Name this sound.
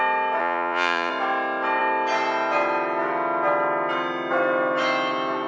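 bell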